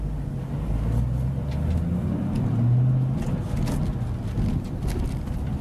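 2007 Ford Mustang GT's 4.6-litre V8 heard from inside the cabin, pulling under throttle with its note climbing to a peak about three seconds in, then dropping in pitch and settling as the driver shifts the five-speed manual.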